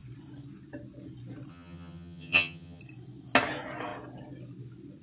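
Steel slotted spoon clinking against the pan and plate while fried cashews are lifted out of hot oil: a light tap about a second in, then two sharp clinks about a second apart, the second ringing briefly. Under it runs a faint steady sizzle of the frying oil.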